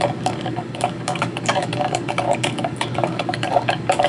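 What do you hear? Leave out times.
Ice chunks clinking and knocking inside a nested foam cup as the ice water is stirred, a quick, irregular run of small ticks.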